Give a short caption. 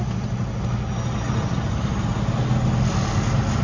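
Semi truck's diesel engine running as the tractor drives along, heard from inside the cab as a steady low rumble.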